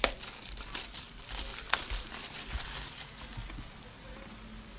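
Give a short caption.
Plastic shrink wrap being torn and peeled off a cardboard box, crinkling and crackling unevenly, with a few louder knocks as the box is handled on the table.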